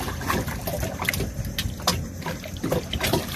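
Small outrigger boat sitting on calm water: water lapping against the hull with irregular small knocks and splashes.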